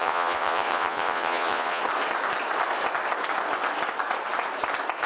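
Audience applause: many people clapping steadily at the end of a talk.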